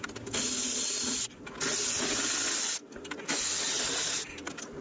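Cordless battery ratchet with a 9/16 socket running in three short bursts of about a second each, loosening bolts to take apart a pool pump.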